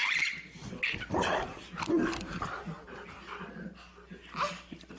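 Boxer dog barking and yipping in short, sharp calls, several loud ones in the first two seconds and fainter ones after.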